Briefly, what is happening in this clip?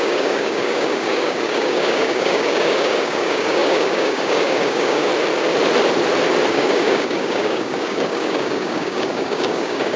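Wind rush and riding noise from a Honda NC700X motorcycle under way, its 670 cc parallel-twin engine running beneath the steady rush.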